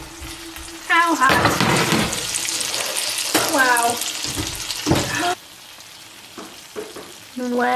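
Prime rib roast just out of the oven sizzling in its juices in a ceramic baking dish, with a few sharp clunks as the hot dish is handled and set on the glass cooktop; the sizzle cuts off abruptly about halfway through. A high voice calls out briefly a few times and holds one long note near the end.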